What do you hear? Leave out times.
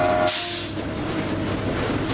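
Steady hum and running noise inside the cab of an electric train under way.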